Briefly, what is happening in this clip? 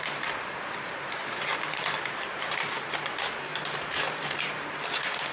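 A square sheet of origami paper crinkling and rustling as hands fold, tuck and smooth its flaps, in a string of short, irregular crackles.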